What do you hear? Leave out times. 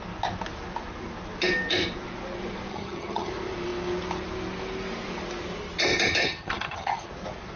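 Red spatula scraping and knocking against plastic crème fraîche cups and a stainless steel mixing bowl, in several quick bursts of sharp clicks.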